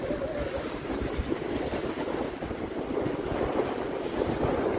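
Small waves breaking and washing up on a sandy shore, with wind buffeting the microphone.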